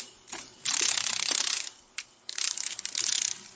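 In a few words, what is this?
dragonfly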